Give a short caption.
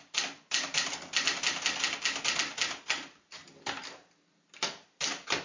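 1972 Adler Tippa ultra-portable manual typewriter being typed on: a fast, dense run of keystrokes with the typebars clacking against the platen, broken by several brief pauses.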